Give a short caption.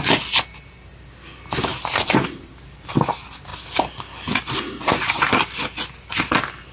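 Pages of a small paper instruction booklet being leafed through and handled: a series of short papery rustles and flicks with quiet gaps between them.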